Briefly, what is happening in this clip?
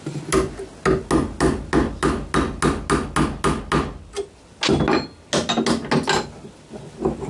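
Hammer tapping a steel punch set in the drilled pin hole of a WW1 British No.80 brass artillery fuse held in a vise: rapid metal-on-metal strikes in bursts, with short pauses between them. Each blow drives the fuse's top cap round to loosen it.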